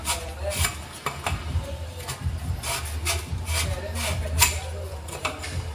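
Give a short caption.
A wooden plug twisting and rubbing inside the heat-softened end of a plastic telecom conduit pipe.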